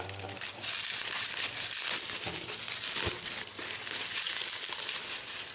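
Plastic bubble wrap crinkling and rustling as hands pull it off a round tin, with many small crackles close together.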